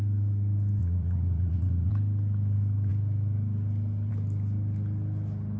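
A steady low motor hum with even overtones.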